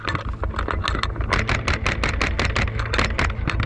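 Rapid, irregular gunfire: sharp cracks several times a second over a low steady rumble.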